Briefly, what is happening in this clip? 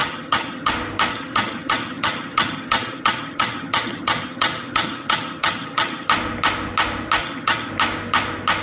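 Nd:YAG laser handpiece firing pulses on facial skin.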